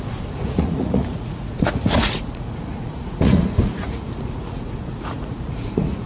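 Handling noise: rustling and scraping as the shoe is moved about on a metal mesh surface and the camera is handled, with two louder scrapes about two and three and a half seconds in and a few small clicks after.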